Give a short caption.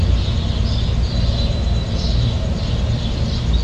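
Ambient nature-sound bed.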